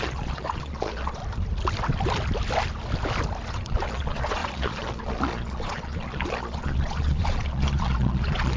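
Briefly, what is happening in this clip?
Water splashing and sloshing around a kayak, with wind rumbling on the microphone.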